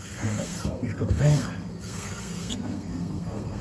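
Sawdust being cleared off a freshly CNC-routed melamine-faced board, heard as three hissing, swishing bursts.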